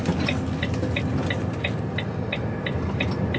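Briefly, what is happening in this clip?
Inside an HGV lorry's cab.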